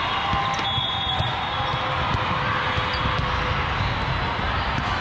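Din of a busy indoor volleyball tournament hall: volleyballs being struck and bouncing across many courts over a steady crowd hum, with a few short, thin, high squeaks.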